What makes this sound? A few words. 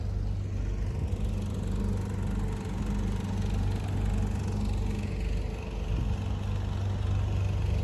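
road roller engine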